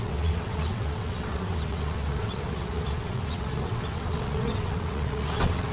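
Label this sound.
honeybee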